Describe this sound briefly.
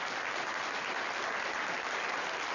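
Audience applauding steadily: many hands clapping in a dense, even patter at the close of a talk.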